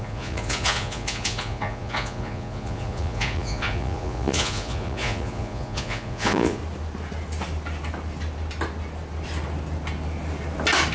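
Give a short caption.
Scattered clicks, knocks and rattles of hand work on a gutted CRT television: wires and metal fittings being pulled and cut around the picture tube and its plastic case.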